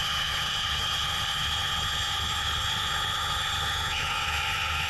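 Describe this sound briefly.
Siemens SIBAS 32 IGBT VVVF traction inverter of a Class 333 EMU picked up electromagnetically by a telephone pickup coil, without acoustic sound, while the train accelerates. It opens with a steady carrier whine under one rising tone.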